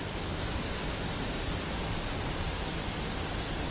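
Steady rushing noise of moving water, ocean surf and a nearby waterfall, unbroken and even.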